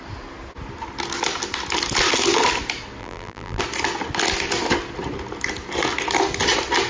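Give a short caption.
Clear plastic toy packaging tray crinkling and rustling in irregular bursts with clicks as it is handled.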